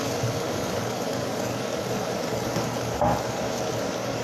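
Thickened chicken and garlic sauce sizzling steadily in a frying pan on the stove, with a single sharp knock about three seconds in.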